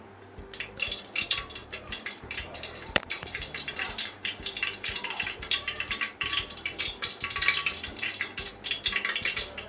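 Cooking oil heating in an aluminium pot, sizzling with dense irregular crackles and pops as it gets hot, with one sharp click about two and a half seconds in.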